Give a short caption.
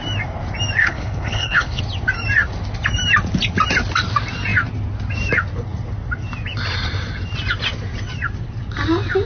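Young chickens, about two months old, peeping over and over.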